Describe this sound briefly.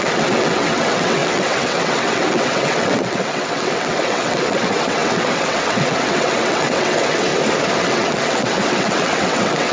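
Small boat's outboard motor running steadily, under a rushing noise of wind and water.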